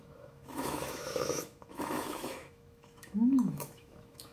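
Instant ramen noodles being slurped up in long, noisy sucks, twice in the first three seconds. About three and a half seconds in comes a short hummed vocal sound that rises and then falls in pitch.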